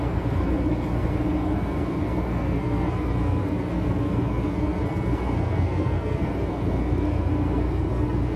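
MTR M-Train (Tsuen Wan line) running through a tunnel, heard from inside the passenger car: a steady rumble of wheels on rail with a steady hum over it.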